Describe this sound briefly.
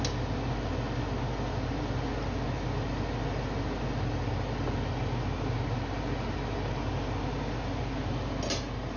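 Egg rolls shallow-frying in oil in a nonstick pan: a steady sizzle over a low, even hum.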